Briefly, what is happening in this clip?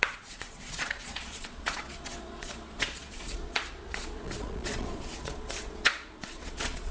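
A deck of tarot cards shuffled hand to hand, giving a run of irregular sharp card snaps.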